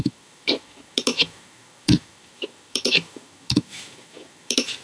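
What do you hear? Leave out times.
Computer keyboard keystrokes and mouse clicks.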